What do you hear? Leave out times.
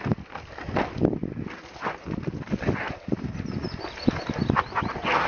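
Mountain bike rolling down a rocky trail: tyres crunching and the bike rattling, with irregular knocks as it goes over stones.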